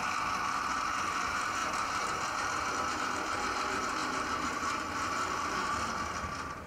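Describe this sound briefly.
HO-scale brass model of a Union Pacific C60AC diesel locomotive running along its track, its motor and gear drive giving a steady mechanical whir and gear noise.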